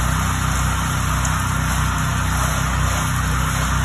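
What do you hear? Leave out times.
Steady running hum of a small engine-driven wash pump, with an even hiss of spray from the soft-wash nozzle on the siding.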